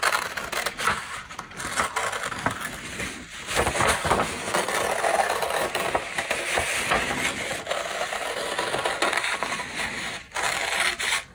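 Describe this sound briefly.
Scissors slowly cutting through black paper: irregular crisp snips with the sheet rustling and scraping as it is turned.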